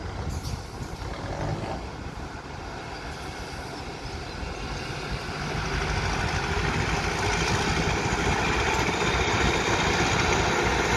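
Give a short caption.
Alstom diesel locomotive hauling a passenger train, its engine sound building steadily as it approaches and loudest as it passes close by, after which the coaches run past.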